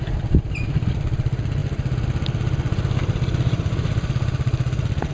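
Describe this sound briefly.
Scooter engine running steadily while riding on a wet road, with tyre and wind noise.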